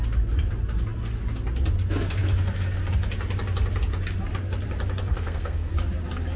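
Busy night-market ambience: a steady low rumble with background chatter and scattered clinks and clatter.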